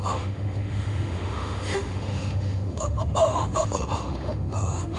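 A person gasping and breathing unsteadily over a low steady hum, with a few sharper gasps past the middle and near the end.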